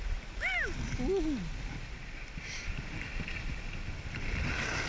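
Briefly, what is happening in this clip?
Skis sliding through soft off-piste snow, with wind rumbling on the microphone.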